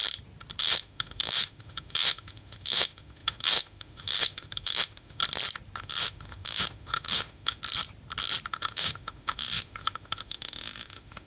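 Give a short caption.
Shimano spinning reel being worked by hand.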